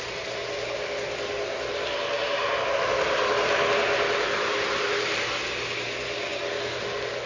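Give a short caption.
Model Santa Fe diesel passenger train running around its track: a steady hum with wheel noise on the rails.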